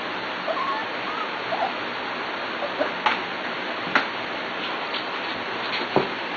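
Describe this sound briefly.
Six-week-old Pembroke Welsh Corgi puppies whimpering and squeaking faintly now and then over a steady hiss, with a few sharp clicks.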